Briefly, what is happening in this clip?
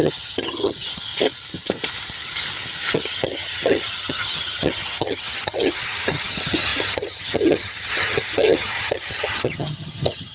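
Raw pork pieces sizzling in hot oil with onions and garlic in a large metal kadai, with a steel ladle scraping and clicking against the pan as it is stirred.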